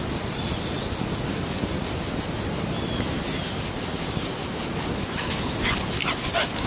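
A dog giving a few faint yips and whines, a play invitation to get another dog to chase her. Under it runs a steady high pulsing chirr at about four pulses a second.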